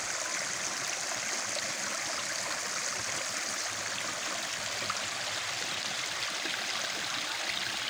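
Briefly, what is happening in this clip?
Shallow stream running over stones.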